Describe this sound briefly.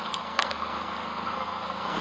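First-generation Subaru Forester's flat-four engine idling steadily as the car creeps forward.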